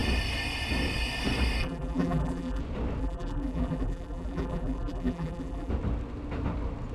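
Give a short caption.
Diesel railcar running along the line, heard from the driver's cab: a low steady rumble with the clatter of wheels over rail joints. Two short high-pitched tones cut through.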